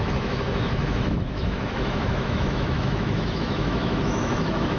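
Steady outdoor ambience over a town: an even rushing noise that dips briefly about one and a half seconds in.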